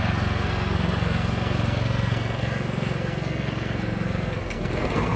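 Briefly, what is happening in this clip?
Troy-Bilt riding lawn mower engine running steadily as the mower drives off.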